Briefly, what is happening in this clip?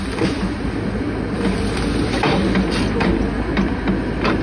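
CAT 311F excavator's diesel engine running steadily while its hydraulic grapple saw works through brush, with sharp cracks of branches snapping again and again.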